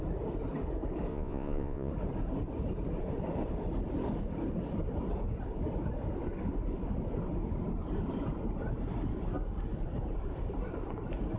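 New York City subway train running between stations, heard from inside the car: a loud, steady noise of wheels on rails.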